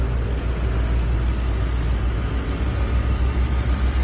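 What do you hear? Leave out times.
Zetor tractors' diesel engines running as several tractors drive past one after another: a steady low drone that grows louder as each one comes close.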